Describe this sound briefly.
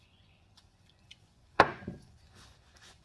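Abrasive paper scrubbed in quick strokes over the rusty metal of an old Stanley No. 4 hand plane, in two short spells. Three sharp knocks break in.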